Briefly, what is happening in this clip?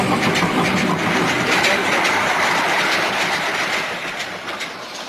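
Train running on rails.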